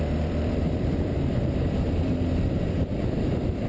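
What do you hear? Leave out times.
Honda CBR250R's single-cylinder engine running steadily at road speed, half covered by heavy wind rush on the microphone.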